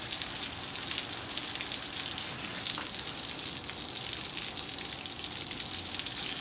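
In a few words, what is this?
garden hose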